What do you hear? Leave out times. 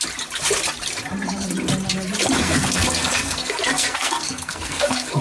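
Scraping and rustling of a person squeezing down a narrow rock shaft, clothing and body rubbing against stone, with a voice speaking now and then.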